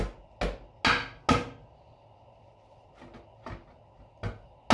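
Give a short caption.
Hammer taps driving the rear axle of a 2001 Aprilia Mille into the rear wheel and swingarm.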